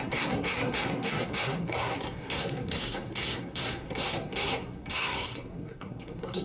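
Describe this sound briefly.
Socket ratchet wrench backing out the rocker cover screws on a small engine.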